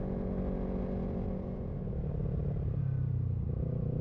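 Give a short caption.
Kawasaki Ninja sport bike's parallel-twin engine running.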